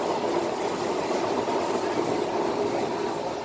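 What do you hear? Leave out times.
Running noise inside the passenger car of an SMRT Kawasaki C151 metro train travelling at speed.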